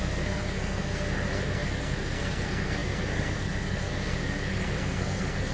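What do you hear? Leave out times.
Steady low hum of saltwater aquarium pumps running, with a constant hiss over it and a faint steady whine.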